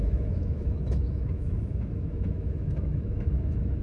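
Steady low rumble of a van's engine and tyres, heard from inside the cabin while driving along a city street.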